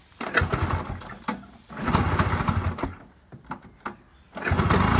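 Bajaj Priya scooter's two-stroke single-cylinder engine being started: it fires briefly twice and dies, then catches near the end and keeps running.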